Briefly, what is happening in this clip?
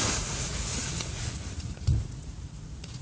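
Someone drawing on a glass hand pipe lit with a lighter.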